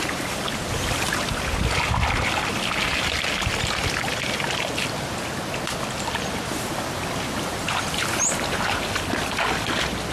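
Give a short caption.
Shallow muddy paddy water sloshing and splashing in irregular bursts as a person wades and scoops with a woven bamboo basket, with rice plants swishing against the legs. Three short high chirps come through well apart.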